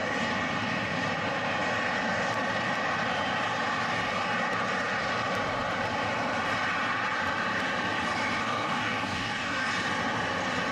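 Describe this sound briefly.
Jet airliner engines running at taxi power: a steady rushing with a high whine made of several steady tones, from a Boeing 777-300 and a regional jet taxiing.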